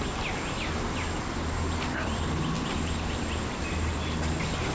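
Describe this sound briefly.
Pond-side wildlife ambience: a steady, high-pitched trilling insect drone with scattered bird chirps over it, and an on-and-off low rumble.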